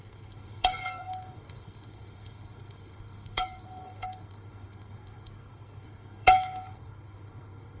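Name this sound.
spoon and pan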